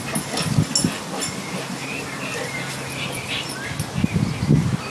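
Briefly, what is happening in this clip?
A Doberman and a Staffordshire bull terrier play-fighting on a lawn: faint, scattered dog noises from their rough play.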